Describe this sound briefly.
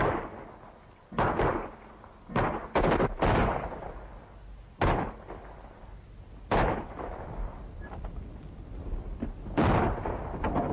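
Gunfight.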